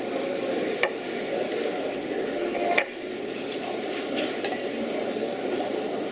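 Steady background din of a restaurant dining room, with two sharp clinks of dishes or tableware, about half a second in and about two and a half seconds in.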